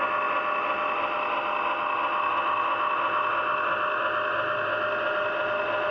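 HO scale model diesel locomotive running: a steady engine drone with an even whine.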